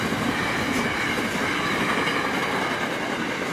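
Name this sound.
freight train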